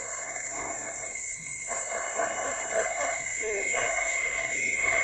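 Yucatán black howler monkeys roaring in repeated bouts, each about one to two seconds long with short breaks between, over a steady high-pitched whine.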